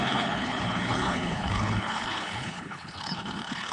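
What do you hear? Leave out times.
Diesel tractor engine working under load as it drives through deep mud.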